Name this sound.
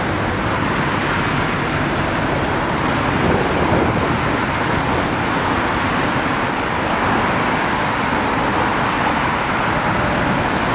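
ambulance siren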